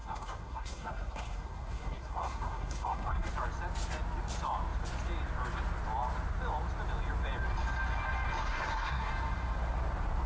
Pleasanton Hwy, Bear Lake, MI USA - Refueling, Video Reverb & Snowmobile Roaring
From pump 1, on the north side of the gas station, a video loop reverberates across the property as it issues forth from the other pumps' monitors. All is drowned out by the arrival and departure of snowmobiles. Boisterous young men can be heard. Other vehicles come, refuel and go. A late Saturday night at Saddle Up Gas & Grocery, on the east side of Bear Lake. Stereo mic (Audio-Technica, AT-822), recorded via Sony MD (MZ-NF810, pre-amp) and Tascam DR-60DmkII.